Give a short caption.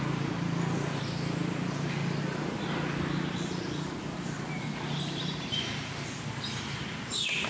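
Outdoor ambience: a steady low hum with faint bird chirps.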